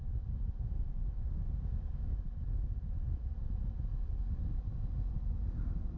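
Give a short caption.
BMW F700GS's parallel-twin engine running at cruising speed, mixed with a steady low rumble of wind and road noise on the motorcycle's camera microphone.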